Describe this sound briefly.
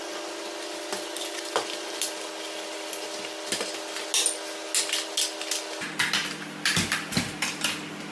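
Irregular clicks, snaps and knocks of the plastic housing of a Nespresso coffee machine being handled and pried apart, some with a metal tool. A faint steady hum runs underneath.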